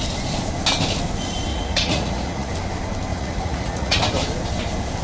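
Metal ladle clanging and scraping against a steel wok as noodles are stir-fried, about five sharp clangs spread a second or so apart, over a steady low rumble.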